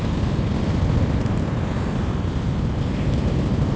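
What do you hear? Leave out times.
Steady wind noise on the microphone: an unbroken low rumble.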